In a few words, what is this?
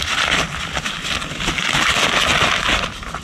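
stuff sack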